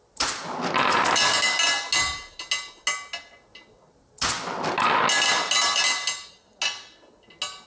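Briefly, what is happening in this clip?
Steel marbles clattering and rattling through the stacked channels of a 3D-printed marble-clock multiplexer and spilling onto a wooden workbench, as its solenoid-driven release gates let them out. The clatter comes in six bursts with short pauses between.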